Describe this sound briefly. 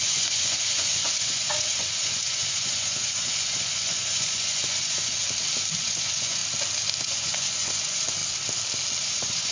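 Battered fish roe shallow-frying in hot oil in a pan.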